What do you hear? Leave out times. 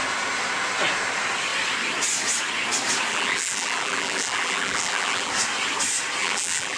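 Vacuum cleaner running steadily with a loud hiss of air through the hose.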